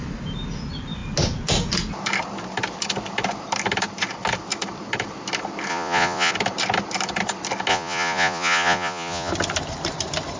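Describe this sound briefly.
Ratchet wrench clicking as the crankcase cover bolts of a Briggs & Stratton horizontal-shaft engine are run in and torqued to 10 Nm, with small clinks of metal tools.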